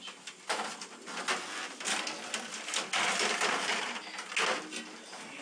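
Cloth rubbing and brushing close against the microphone, an uneven rustle with four sharp knocks.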